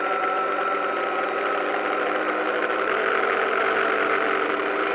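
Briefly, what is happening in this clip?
DJI Phantom quadcopter's motors and propellers running in flight, a steady high whine with several steady tones beneath it that shift slightly in pitch now and then. It is heard from the drone's own onboard camera.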